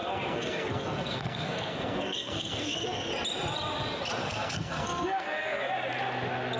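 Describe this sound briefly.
Sneakers squeaking and feet pounding on a hardwood gym floor during fast indoor play, with players' shouts echoing around the large hall.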